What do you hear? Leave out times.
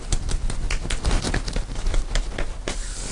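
Hands massaging a person's back and arm through a cotton T-shirt: fabric rustling and rubbing, with irregular soft thumps.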